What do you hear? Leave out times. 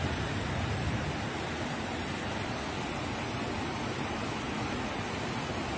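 Floodwater rushing through a street in a steady, noisy rush.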